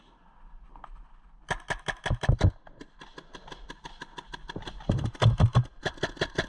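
Paintball markers firing in rapid strings of sharp pops, several a second, starting a little under two seconds in; the nearest, loudest shots land around two and a half and five and a half seconds in.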